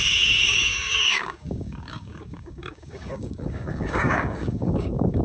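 A warthog squealing as a leopard seizes it: one long, high-pitched scream that cuts off suddenly just under one and a half seconds in. It is followed by rougher, irregular animal noises at a lower level.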